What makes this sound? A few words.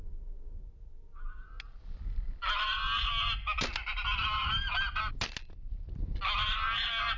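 goose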